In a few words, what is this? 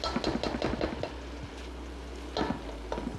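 stirring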